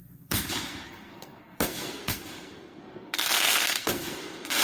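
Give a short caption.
Aerial firework shells bursting.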